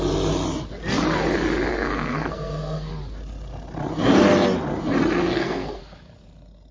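Bear roaring, three long rough roars over a steady low drone, the last and loudest about four seconds in, then fading away.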